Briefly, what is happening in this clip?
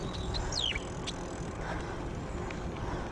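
Wind rushing over the microphone and tyre noise as a bicycle rolls along a smooth asphalt road, with a steady hum throughout.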